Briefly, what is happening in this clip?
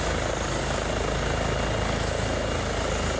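Airbus H135 medical trauma helicopter running on the ground with its main rotor turning before take-off, a loud, steady turbine and rotor noise.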